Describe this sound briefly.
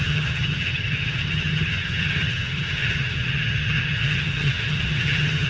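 Motorcycle riding at steady road speed, heard from a helmet-mounted camera: wind rushing over the helmet over a continuous low engine and road drone.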